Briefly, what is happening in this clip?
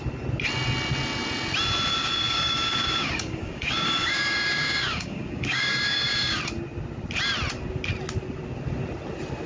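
Ingco 20V brushless cordless impact wrench spinning freely with nothing on its anvil, triggered in about six short runs. Its motor whine steps up and glides down in pitch as the speed changes.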